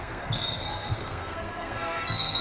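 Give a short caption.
Busy wrestling-tournament hall: many voices shouting and talking, echoing in the large room, with a dozen or so short, high whistle blasts from referees scattered through. Frequent dull thumps from bodies and feet on the mats run underneath.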